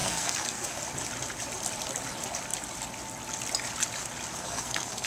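Bay water lapping and trickling around shoreline rocks, with scattered small splashes.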